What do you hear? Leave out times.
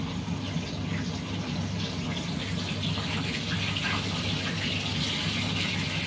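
Squid frying in hot oil in a pan.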